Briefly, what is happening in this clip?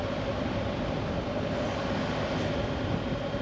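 A motor drones steadily under loud rushing, rumbling noise, with a few brief louder surges of noise.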